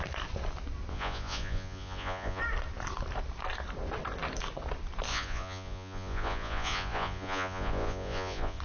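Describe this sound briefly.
A person chewing and biting pieces of chicken curry, with many quick, irregular wet clicks and crunches from the mouth, over a steady low hum.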